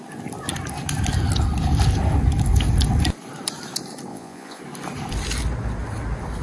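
A hand squishing and kneading chicken pieces in a wet spiced marinade in a bowl: soft squelching with small clicks, stopping abruptly about three seconds in. Then only a faint low rumble.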